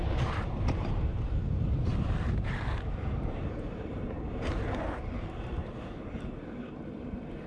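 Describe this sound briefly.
Pro scooter wheels rolling down an asphalt hill: a steady low rumble.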